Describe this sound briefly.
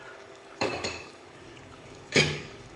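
Stainless-steel pot and lid clanking in a few separate sharp knocks as potato chunks go into a pot of meat curry.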